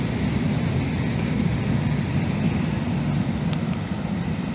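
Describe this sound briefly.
Freight train of cement silo hopper wagons rolling past.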